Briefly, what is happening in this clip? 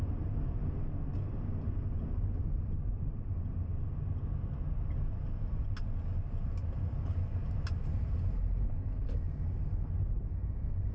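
Steady low rumble of a car driving along city streets, heard from inside the moving car.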